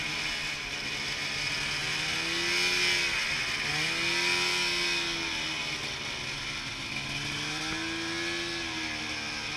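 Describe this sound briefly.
Snowmobile engine running under way.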